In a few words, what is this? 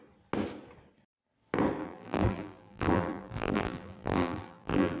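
percussive hits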